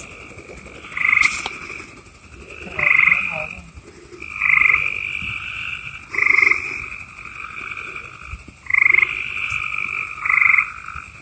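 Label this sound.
frog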